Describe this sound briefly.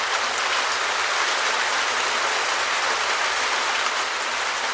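Steady rain falling on a perspex shed roof: a dense, even hiss of many drops with scattered sharper ticks, swelling slightly now and then.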